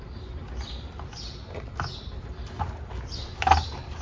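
Light handling of a singing fish's plastic mechanism and fabric skin: soft rustling and a few clicks, two of them louder late on. Behind it a bird chirps over and over, a short falling chirp a couple of times a second.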